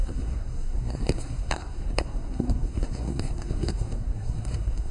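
Small balls being handled and played with, giving scattered sharp clicks and knocks at irregular intervals over a steady low rumble.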